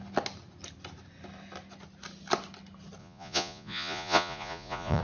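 A cardboard box being opened by hand and a circuit board slid out of it: scattered clicks and taps, with a brief rustle of packaging about four seconds in.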